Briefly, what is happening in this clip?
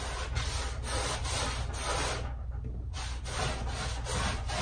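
Paintbrush scrubbing paint onto a canvas: one brief stroke.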